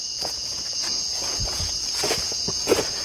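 A steady, high-pitched, unbroken chorus of night insects, with a few faint footsteps on dry leaf litter and stones.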